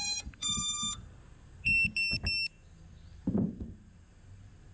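Geprc Mark 5 FPV quadcopter's motors beeping its power-up tones: two longer tones at different pitches, then three short, higher beeps. A dull thump follows about three and a half seconds in.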